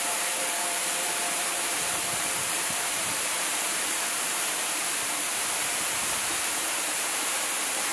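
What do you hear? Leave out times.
Ambient meditation soundscape: a steady, even hiss.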